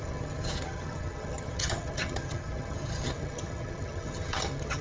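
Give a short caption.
Carving knife slicing thin chips from a basswood block by hand: a run of irregular, crisp cutting strokes.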